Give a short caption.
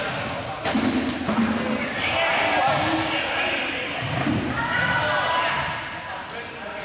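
Balls bouncing and thudding on a sports-hall floor at irregular intervals, mixed with players' voices, all echoing in a large gymnasium.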